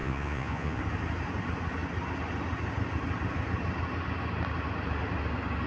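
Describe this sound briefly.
A truck crane's diesel engine running steadily while the crane holds a heavy tank on its hook.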